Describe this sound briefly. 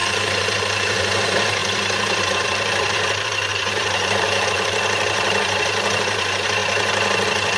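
Small bench metal lathe boring out the bore of a crank release lever.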